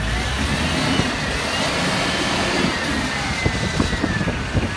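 5-ton diesel forklift engine running as the truck drives, with a thin high whine that rises and falls in pitch. Several sharp knocks and clatters come in the second half.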